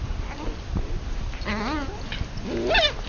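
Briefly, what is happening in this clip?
Kishu puppy yelping and squealing as an adult Kishu dog pins and mouths it in play-discipline: a few faint whines early on.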